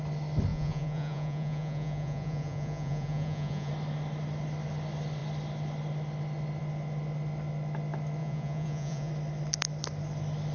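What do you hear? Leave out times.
Battery-electric city bus standing at a stop, its onboard electrical equipment giving a steady hum with several fixed higher whining tones.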